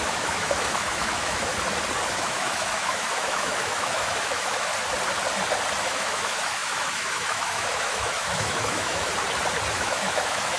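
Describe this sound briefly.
Small waterfall spilling down a rock face into a shallow stream: a steady rush of falling water.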